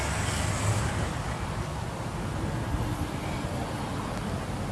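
Steady low engine rumble mixed with road-traffic noise, from an approaching diesel-hauled freight train and cars at a grade crossing.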